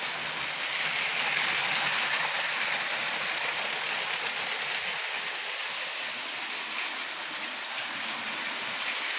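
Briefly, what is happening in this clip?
Lego train running on plastic track.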